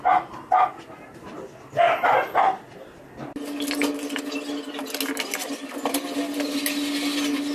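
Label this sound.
frying food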